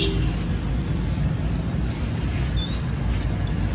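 Steady low rumble of idling emergency vehicles and street traffic, with a short tone right at the start.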